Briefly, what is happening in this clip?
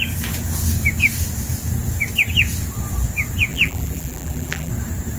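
Three-week-old chicks peeping softly: short, high, falling peeps, often in twos and threes, scattered throughout.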